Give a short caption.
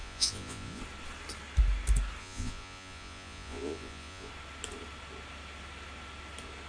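Computer mouse clicking now and then over a steady low electrical hum and a thin steady whine.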